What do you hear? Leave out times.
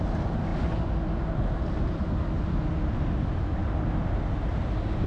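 Steady, dense road and traffic noise heard from a bicycle riding in the rain.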